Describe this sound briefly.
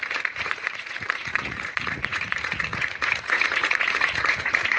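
A crowd applauding, a steady mass of clapping throughout.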